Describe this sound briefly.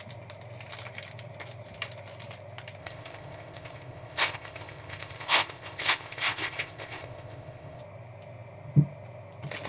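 Plastic shrink-wrap crinkling and tearing off a trading-card box, with scattered clicks as the box is opened and the cards are handled.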